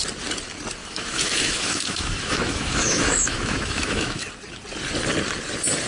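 Large plastic tarp rustling and crinkling as it is unfolded and dragged across dry grass, in uneven bursts of crackly noise.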